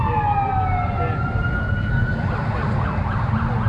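Emergency vehicle siren wailing, its pitch falling and then rising again, before it cuts off about two and a half seconds in, over a steady low rumble.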